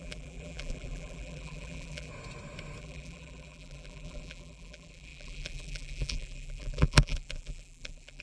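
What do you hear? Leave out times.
Mountain bike rolling along a trail, its tyres giving a low rumble while the bike rattles and clicks over the surface.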